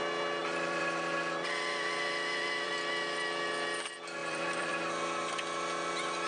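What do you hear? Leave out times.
A salmon purse seiner's deck machinery running with a steady, even whine of several tones while the seine net is worked aboard.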